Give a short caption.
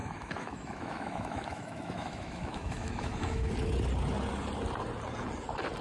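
Footsteps of a person walking on a rough gravel lane, crunching at a steady pace.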